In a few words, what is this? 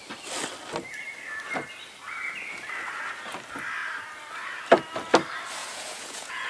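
wooden poles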